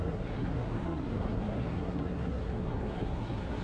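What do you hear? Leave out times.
Motorcycle riding along, its engine running steadily under a heavy low rush of wind on the microphone.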